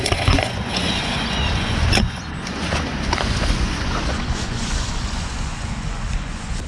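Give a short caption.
A Nomad RootSlayer digging shovel stabbing into turf and soil to cut a plug over a detected target: a series of sharp strikes, each with a short scrape. The camera microphone is mounted on the shovel, so each strike is close and loud.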